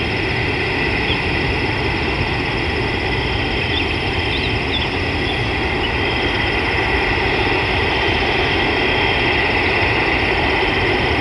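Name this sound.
insects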